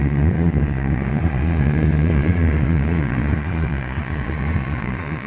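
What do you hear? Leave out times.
Airbus A319-112 airliner with its CFM56 jet engines running.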